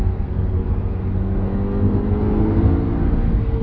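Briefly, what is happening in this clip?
BMW M3 E92's 4.0-litre V8, heard from inside the cabin at track pace. It revs up and drops away several times as the car is driven hard through corners.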